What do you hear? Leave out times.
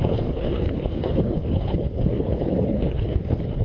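Mountain bike rolling down a loose gravel-and-stone track: a steady rumble and rattle of tyres over stones and the bike shaking, mixed with wind buffeting the chest-mounted camera's microphone.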